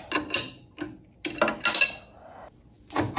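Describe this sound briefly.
Metal clinks and clanks of a table saw blade change: the arbor nut, flange washer and saw blade being taken off and put back by hand, and wrenches working on the arbor. The clinks come in irregular clusters of sharp knocks, some of them loud.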